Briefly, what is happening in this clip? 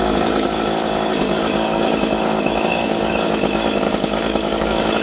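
Echo CS-310 chainsaw's small two-stroke engine running at a steady speed, without cutting.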